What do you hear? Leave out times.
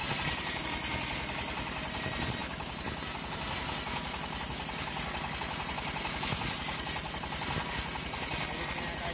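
Homemade band sawmill running steadily, its blade sawing lengthwise through a teak log. There is an even, rapid low pulsing from the drive under a constant hiss of the cut.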